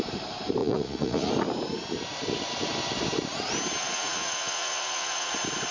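Cordless drill boring a pilot hole into a wooden board: a steady motor whine over the crackle of the bit cutting into the wood. The whine steps up in pitch a little past halfway.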